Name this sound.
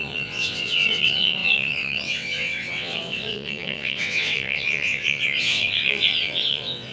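songbird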